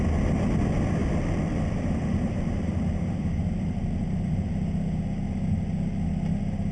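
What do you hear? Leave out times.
Mazda Miata's four-cylinder engine, run by a MegaSquirt plug-and-play engine computer, easing off as the car slows.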